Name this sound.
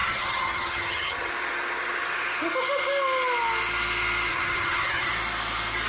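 hair dryer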